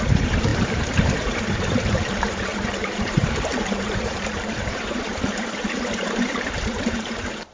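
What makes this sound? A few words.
stream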